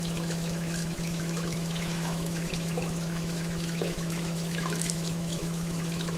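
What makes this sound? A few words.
running water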